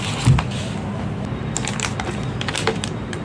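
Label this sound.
plastic wrap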